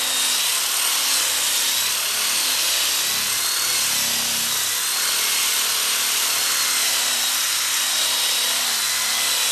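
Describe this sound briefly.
Electric drill with a rotary sanding attachment running continuously, the pad rubbing on wood: a steady high whine that wavers slightly in pitch over a dense sanding hiss.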